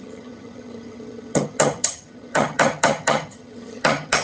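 Small tack hammer driving nails through the top bar into the end bar of a wooden beehive frame: about nine quick metallic taps in three short runs, starting about one and a half seconds in.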